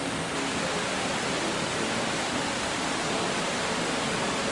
Portería del Rio, Medellín, Aranjuez, Medellín, Antioquia, Colombia - De Fiesta En La Lluvia
Una tarde en el bloque de artes de la universidad de Antioquia mientras llueve y todos los estudiantes conversan pasando el tiempo